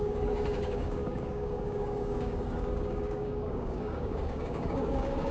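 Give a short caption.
Heard from inside the cabin of a 2004 New Flyer D40LF transit bus under way: a Cummins ISL diesel rumble with a steady drivetrain whine.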